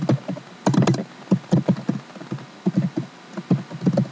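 Typing on a computer keyboard: quick, uneven keystroke clicks, with a cluster of louder strokes about a second in.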